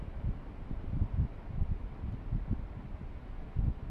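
Wind buffeting the microphone: irregular low rumbling gusts that come and go, with a strong one near the end.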